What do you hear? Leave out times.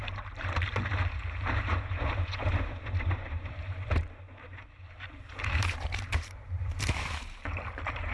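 Water rushing and splashing against the nose of a stand-up paddleboard and a board-mounted action camera, with heavy low wind and water buffeting on the camera's microphone. It is steady and loud.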